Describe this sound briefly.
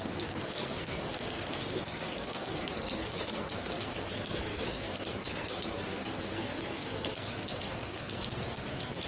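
Steady rain falling, with many close drops ticking sharply over an even hiss.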